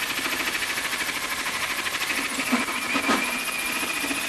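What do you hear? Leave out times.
Cordless drill turning a hole saw through the sheet steel of an ammo box under light pressure: a steady motor whine with a wavering squeal from the saw teeth cutting metal.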